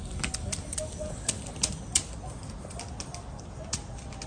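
Wood fire crackling in an outdoor fire pit: irregular sharp pops and snaps, several a second, over a low steady rumble.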